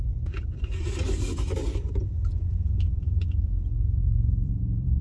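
Almond milk poured from a carton into a cup of coffee for about a second, over the steady low rumble of an idling semi truck. Small clicks and taps come from handling a little bottle and its cap, with a sharp click near the end.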